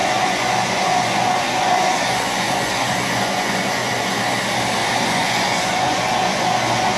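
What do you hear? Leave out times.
Handheld hair dryer running steadily as it blows on hair, a rush of air with a steady motor whine.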